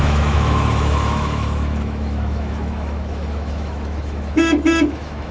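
Vintage car engine running with a steady low hum. About four and a half seconds in, the car horn gives two short toots in quick succession.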